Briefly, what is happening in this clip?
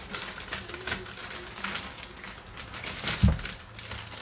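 Handling noise: scattered light clicks and rustles.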